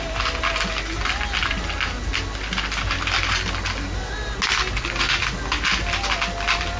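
Plastic LEGO bricks clicking as they are handled and pressed together: a string of irregular sharp clicks, the loudest about four and a half seconds in and again about five and a half seconds in.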